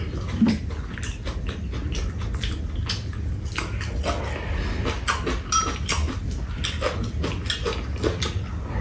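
Chopsticks and spoons tapping and scraping against ceramic rice bowls, with chewing: many small, irregular clicks.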